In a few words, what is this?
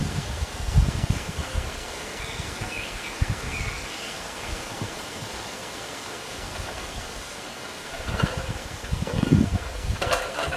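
wind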